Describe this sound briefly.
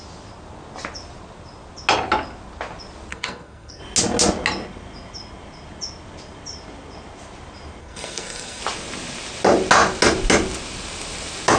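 A few light knocks and clicks of kitchen handling.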